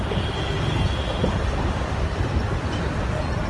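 Steady rumble of road traffic crossing a bridge.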